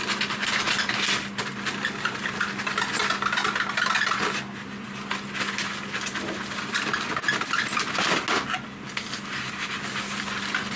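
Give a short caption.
Small scrapes, rubbing and light clicks of hands working on a plastic model kit.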